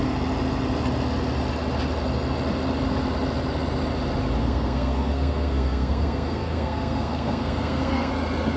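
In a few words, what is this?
heavy machinery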